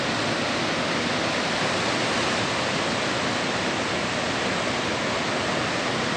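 Steady, even rush of surf breaking along a sandy, rocky beach, with no separate wave crashes standing out.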